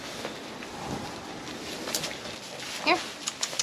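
A goat kid suckling from a nursing bottle: soft, uneven sucking noises with a few faint clicks.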